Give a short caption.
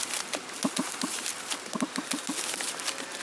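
Maize stalks being cut by hand with a cutting tool: a string of crisp snaps and crunches.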